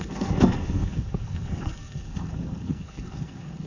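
Wind buffeting the microphone over water rippling past an inflatable PVC boat, with a few light knocks, the loudest a little over half a second in.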